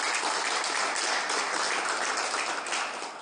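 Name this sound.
applause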